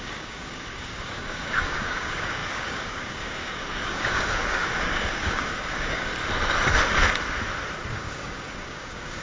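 Rushing whitewater of a river weir as a kayak runs down it, with water splashing against the boat. The rush grows louder a few seconds in, with the loudest splashes about seven seconds in.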